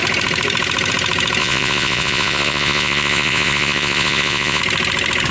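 Motorboat engine running steadily under way, with a fast, even firing rhythm; its low tone grows stronger near the end.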